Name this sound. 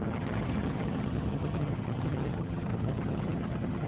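quadcopter drone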